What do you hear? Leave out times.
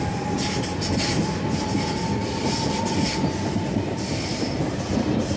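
ICE high-speed electric train running close past along the platform.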